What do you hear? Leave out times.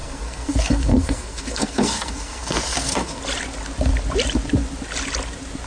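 Sea water slapping and splashing against a canoe, with a string of irregular knocks and splashes against the hull over a low steady rumble.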